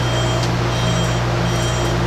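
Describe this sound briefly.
Steady low electrical hum of a parked passenger train car's onboard equipment.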